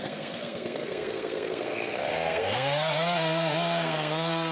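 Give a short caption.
Jonsered 2186 two-stroke chainsaw with a 32-inch bar bucking a white oak log. The engine runs under load in the cut and its pitch drops and climbs back a few times.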